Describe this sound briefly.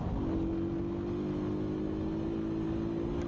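Keller Crono 110 moped's 110 cc engine running under way, heard from on board.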